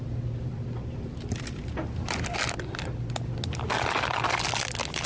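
Clear plastic packaging of cheap toys crinkling as it is handled: short rustles from about one and a half seconds in, then a loud, dense crinkle about three and a half seconds in, over a steady low hum.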